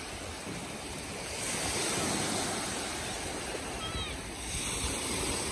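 Small waves breaking and washing up onto a sandy beach, swelling a little about two seconds in.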